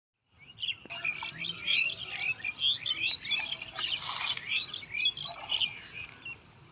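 Many small birds chirping busily: dense, overlapping short gliding calls, beginning about half a second in after a moment of dead silence. A brief rush of noise comes near the middle.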